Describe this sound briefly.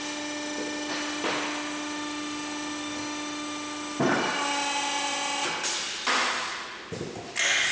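Stenhøj Maestro two-post car lift's drive running steadily with a constant hum as the empty arms rise.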